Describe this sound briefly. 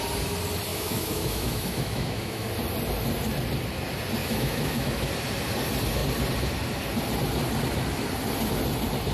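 Odakyu Line electric commuter train pulling out along the platform.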